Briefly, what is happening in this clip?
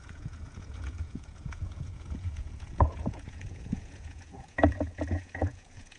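Muffled underwater sound from a camera on a speargun: scattered sharp clicks and knocks from the spearfishing gear against a low rumble of water.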